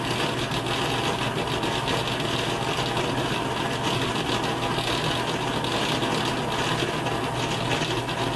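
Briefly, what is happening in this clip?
Drill press running with a center drill cutting into a 1144 stress-proof steel bar: a steady motor hum under a scraping cut.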